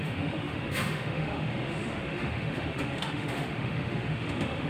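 Steady loud rushing noise of commercial kitchen ventilation. Over it come a few light clinks of stainless steel bowls being handled, about half a second in, midway and near the end.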